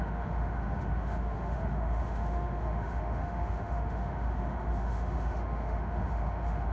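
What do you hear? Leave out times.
Steady running noise of a Shinkansen bullet train at speed in a tunnel, heard from inside the passenger cabin: a deep rumble under a dense hiss.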